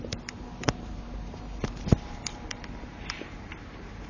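Handling noise: a scatter of sharp clicks and light knocks, the loudest about one and two seconds in, with a brief soft rustle near the end, as a graphics card and its packaging are handled.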